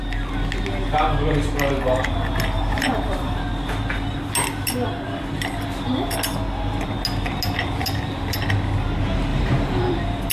Kaffeebar, Dolce, Süsses, Amaretti, Café lungo, Panforte, Grappa